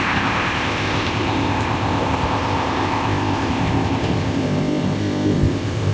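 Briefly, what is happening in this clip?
Road vehicle noise: a steady low engine hum.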